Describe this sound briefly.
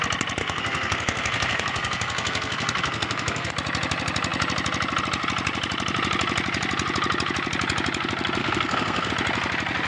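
Kubota RD65 single-cylinder diesel engine of a hand tractor running steadily under load while tilling a flooded rice paddy, with a fast, even chugging beat.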